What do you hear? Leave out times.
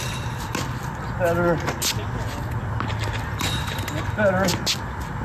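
Tennis practice off a ball machine.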